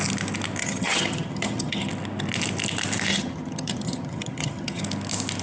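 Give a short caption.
Plastic lollipop wrapper crinkling and tearing as it is peeled off a Double Pop chocolate caramel lollipop by hand. There is a dense run of crackles.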